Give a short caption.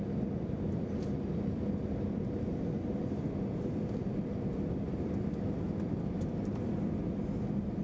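Airbus A320 cabin noise on final approach: a steady drone of jet engines and airflow with a constant low hum.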